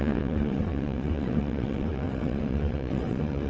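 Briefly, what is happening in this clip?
81-717/714 metro train running at speed through a tunnel, heard from inside the car: a steady rumble with occasional wheel clacks over the rail joints.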